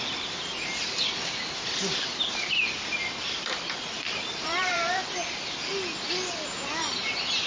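Birds chirping repeatedly over steady outdoor background noise at a creek. A single sharp click stands out about three and a half seconds in.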